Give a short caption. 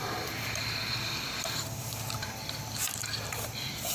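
Clicks and rattles of a BB gun being handled while a stuck BB is worked out.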